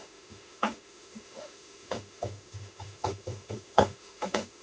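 Wooden spoon knocking and scraping against a nonstick frying pan while stirring a thick frying masala: a series of faint, irregular knocks, the sharpest about three and a half seconds in.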